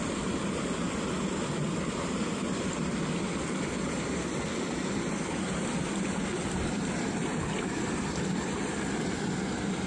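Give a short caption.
Small woodland stream rushing over rocks and low cascades.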